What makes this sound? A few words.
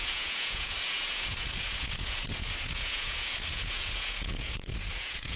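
train brake pipe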